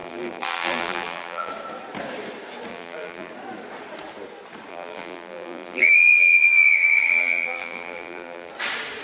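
Referee's whistle blown in one long, steady blast lasting about two and a half seconds, starting sharply about six seconds in and stopping the wrestling action. Background voices run underneath, with a thump near the start.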